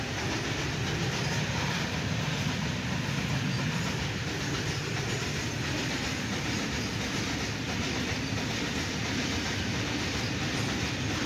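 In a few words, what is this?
freight train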